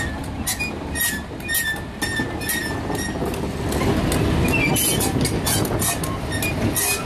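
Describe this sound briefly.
Class 31 diesel-electric locomotive running slowly past close by.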